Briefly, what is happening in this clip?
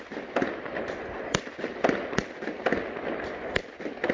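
Aerial fireworks bursting overhead.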